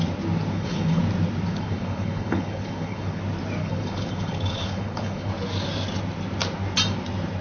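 A knife cutting a peeled raw potato into wedges held in the hand over a steel bowl of water, with a few sharp metallic clicks as the blade and pieces knock against the bowl. A steady low hum runs underneath.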